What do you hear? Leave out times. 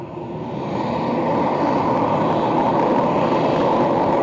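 Aircraft engines on takeoff.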